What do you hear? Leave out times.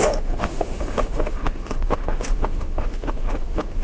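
Close-miked crunching and chewing of whole raw shrimp, shells included: a dense run of crisp cracks and crackles.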